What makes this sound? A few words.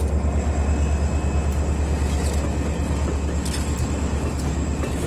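passenger train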